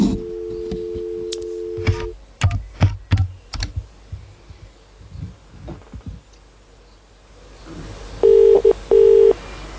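Snom VoIP desk phone: a steady dial tone for about two seconds after the handset is lifted, then a quick run of clicks as keypad buttons are pressed to dial. Near the end, two short pulses of ringing tone, the British double ring, as the call connects to ring.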